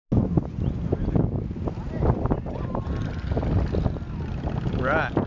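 Wind buffeting the camera microphone outdoors, a loud rough rumble heaviest in the low end, starting after a brief gap. A short burst of a voice comes about four and a half seconds in.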